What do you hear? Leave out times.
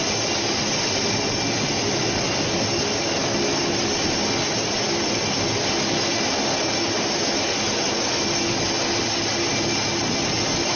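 Twin Allison T56 turboprop engines of a Grumman C-2 Greyhound running steadily on a carrier catapult before launch: a constant loud propeller drone with a high turbine whine over it.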